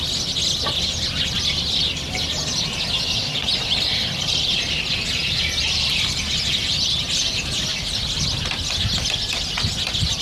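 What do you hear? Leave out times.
Steady high-pitched outdoor wildlife chorus with birds chirping, and a few sharp knocks of bamboo poles being handled and fitted into a wall.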